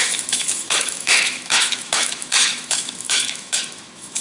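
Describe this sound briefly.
A deck of oracle cards being shuffled by hand.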